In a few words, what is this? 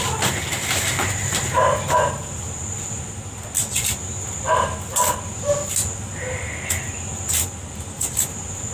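livestock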